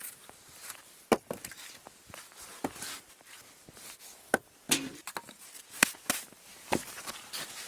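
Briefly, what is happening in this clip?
Split firewood logs knocking and clattering as they are handled and dropped onto a wooden floor, with footsteps and rustling in between. The knocks come irregularly, a few of them much louder than the rest.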